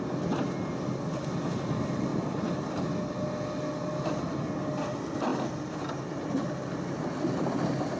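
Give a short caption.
JCB JS200 LC hydraulic excavator's diesel engine running steadily, with its log grapple working through eucalyptus logs and branch debris: irregular sharp knocks and cracks of wood over the steady machine noise.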